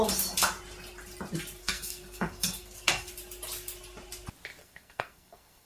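Kitchen clatter: a string of light knocks and clinks from pans and utensils being handled at the hob, over a faint steady hum that cuts off abruptly near the end.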